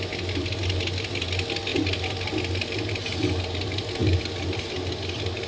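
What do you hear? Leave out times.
A small motorboat's engine running out on the harbour: a steady low hum under a fast, even ticking.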